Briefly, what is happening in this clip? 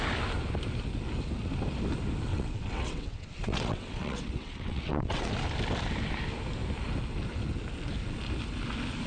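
Wind buffeting the microphone of a mountain bike rider's camera during a fast descent, mixed with the tyres rolling over a dirt and gravel trail.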